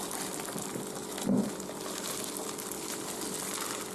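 Hands squeezing and kneading a sticky snow slime made of glue and grated styrofoam in a glass bowl, with one sharp thump about one and a half seconds in.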